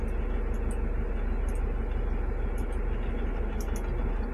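Automated side-loader garbage truck running steadily, its engine and hydraulic lift arm working, heard from inside the cab, with scattered faint ticks.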